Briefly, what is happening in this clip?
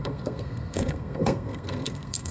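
Key ring jangling while a key is worked in the clockwork-like trunk lock hidden behind the rear emblem of a 1972 Lincoln Continental, the lock mechanism clicking several times.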